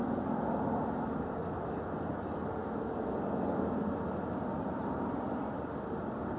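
Outdoor ambience: a steady low rushing background with faint, short high-pitched chirps scattered through it.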